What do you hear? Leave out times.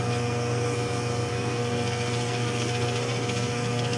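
1952 Shopsmith 10ER running with a steady hum: its AC motor turns at a constant 1725 RPM while the factory speed changer is cranked down on low range, slowing the headstock spindle.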